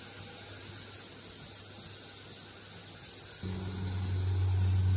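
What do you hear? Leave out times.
20 W JPT fiber laser marking machine running while it engraves a photo into a steel dog tag: a steady high-pitched whine and hiss.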